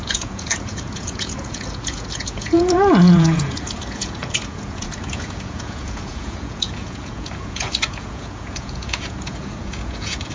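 Pet raccoon chewing halved seedless grapes, a run of small, irregular wet smacking clicks. About two and a half seconds in, a short voice sound rises and then drops in pitch.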